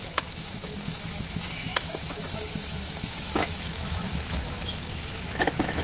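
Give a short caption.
Tomato and onion masala sizzling in a wok while a wooden spatula stirs it, knocking sharply against the pan now and then.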